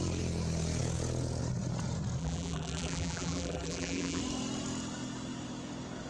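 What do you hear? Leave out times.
Road traffic passing close: Hino diesel trucks and cars running with tyre noise.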